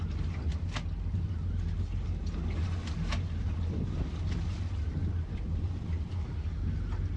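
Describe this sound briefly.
Sounds aboard a small fishing boat at sea: a steady low hum, wind buffeting the microphone, and water against the hull, with irregular sharp knocks throughout.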